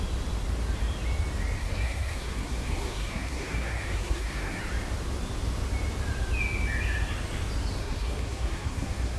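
Outdoor ambience: a steady low rumble under faint, scattered bird chirps, with one clearer call about seven seconds in.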